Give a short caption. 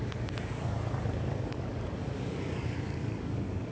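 Urban street traffic: a steady rumble of cars and motorbikes running and passing.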